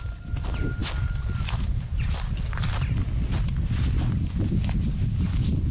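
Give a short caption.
Wind rumbling on the microphone, with irregular crunching clicks of footsteps on dry brush and ground.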